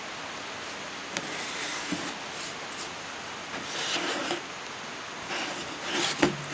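A hand rubbing and brushing across the surface of a carving panel in several short strokes, with a sharp tap near the end.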